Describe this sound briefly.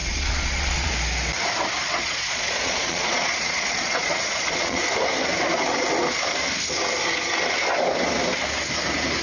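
High-pressure washer jet spraying a truck's dual tires and steel wheels: a steady hiss of water striking rubber and metal.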